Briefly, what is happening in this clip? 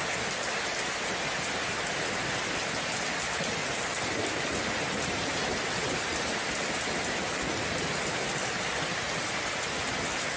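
Heavy rain falling steadily in a thunderstorm, with a low rumble of thunder underneath.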